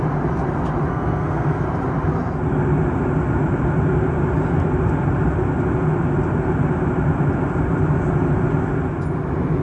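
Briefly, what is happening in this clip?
Steady cabin noise of a Boeing 737 MAX 8 at cruise: a constant deep rush of airflow and engine drone, heard from a window seat beside the CFM LEAP-1B engine. Its tone shifts slightly a few times.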